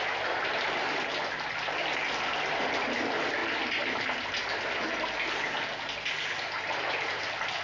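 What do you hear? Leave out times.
Water splashing and rushing steadily in a narrow cave passage as mud-covered cavers work their way through liquid mud. Their muffled voices come through at times.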